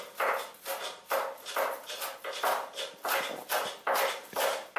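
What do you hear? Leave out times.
A Chinese cleaver chopping spring onion greens on a wooden cutting board.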